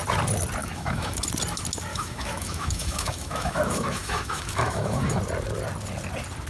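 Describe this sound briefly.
Several dogs playing rough together.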